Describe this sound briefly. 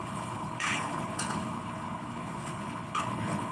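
Metal spoon knocking and scraping against an aluminium pot while stirring sliced papaya: five separate clinks.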